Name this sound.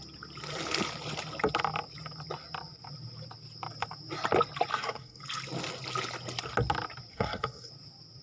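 pouring water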